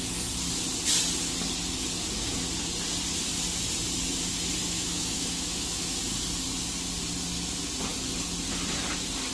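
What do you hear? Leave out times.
Longganiza sausages sizzling in oil on a flat-top griddle: a steady hiss with a few sharp clicks.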